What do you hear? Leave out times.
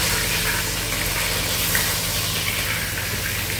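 Hot cooking oil sizzling in a wok with an even hiss as whole fried kuwe (trevally) fish are lifted out on a slotted metal skimmer and left to drain.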